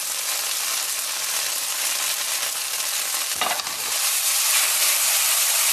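Flour-coated chicken pieces and sliced spring onions sizzling in a hot frying pan. There is a short knock about three and a half seconds in, after which the sizzle gets louder as the pan is tossed.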